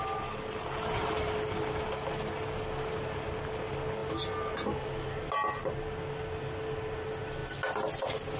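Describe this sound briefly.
Cookware handling.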